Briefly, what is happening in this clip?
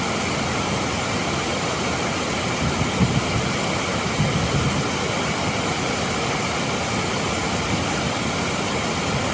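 Steady rush of two waterfalls pouring into a rocky creek.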